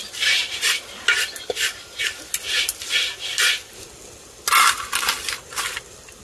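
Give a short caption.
Wooden chopsticks tapping and scraping in a black wok as white coconut strips are lifted from a woven tray and dropped into the pan. Faint, irregular clicks and scrapes with short pauses between them.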